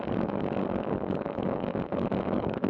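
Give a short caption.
Steady rush of wind over a bike-mounted action camera's microphone at about 26 mph, mixed with the rolling noise of road bike tyres on asphalt.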